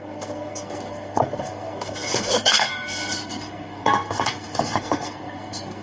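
Aluminium ring and tube parts being handled: a series of light metal-on-metal knocks and clinks, each ringing briefly, with a short scrape, over a faint steady low hum.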